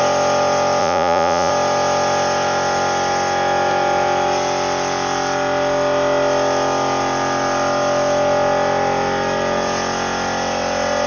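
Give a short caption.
Steady machinery hum holding several fixed pitches.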